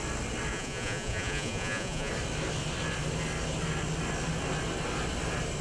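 HO-scale brass F7 A-B diesel model running along the track, its motor and gears making a faint, steady hum with light rhythmic wheel noise.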